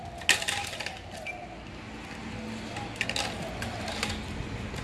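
A person eating soft cake: scattered mouth clicks and smacks while chewing, the sharpest about half a second in, over a steady low background hum.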